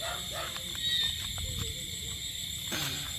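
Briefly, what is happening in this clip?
Steady high-pitched drone of night insects, with short low calls and a few faint clicks over it.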